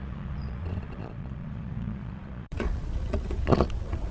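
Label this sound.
rustling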